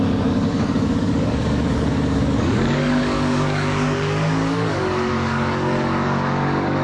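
Drag-racing engines launching off the line and accelerating hard down the strip, a pickup truck among them. The engine note climbs sharply at the launch, holds, then steps up again twice as they pull away.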